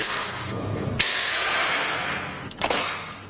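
Four sharp cracks about a second apart, each trailing off into a hiss.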